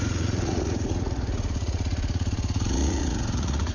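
Kawasaki KLX230's single-cylinder four-stroke engine running while the bike rides along, with a steady throb. About three seconds in, the engine note dips and climbs again.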